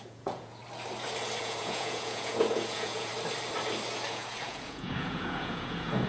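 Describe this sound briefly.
A few sharp knocks and clatters.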